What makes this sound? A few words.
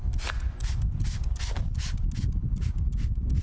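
spray bottle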